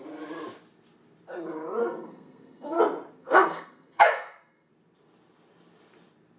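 Puppy barking: five barks in quick succession, the first two longer, the last three short and loudest, then it stops about halfway through.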